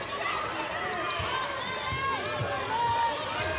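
Arena sound during basketball play: a basketball being dribbled on the hardwood court, with a steady murmur of many voices from the crowd and benches.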